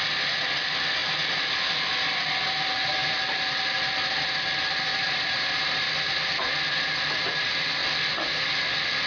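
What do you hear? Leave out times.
Sawmill saw running steadily as a log is fed through it, a continuous hissing noise with a steady tone.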